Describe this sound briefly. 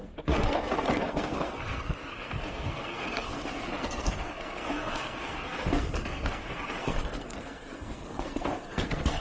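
Yeti SB6 mountain bike ridden down a rocky trail.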